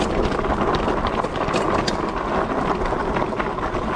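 E-bike tyres rolling over a loose gravel and dirt trail: a steady rough rumble with scattered crunches and clicks that starts abruptly, mixed with wind noise on the handlebar camera's microphone.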